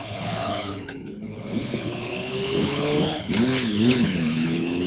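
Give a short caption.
Motorcycles riding past one after another, their engines rising in pitch as they accelerate through the roundabout.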